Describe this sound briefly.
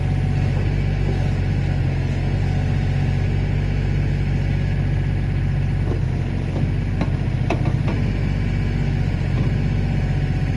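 Kioti DK4510 tractor's diesel engine running at a steady speed, with a few short sharp clicks and knocks over it.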